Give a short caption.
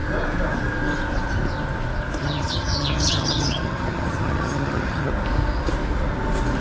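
Background sound of a narrow street walked through on foot.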